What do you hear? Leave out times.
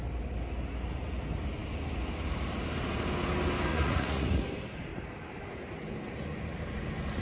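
A line of large diesel tractors driving past one after another, the engines building up as each comes close and a surge of tyre noise on the wet road as each goes by, about five in all.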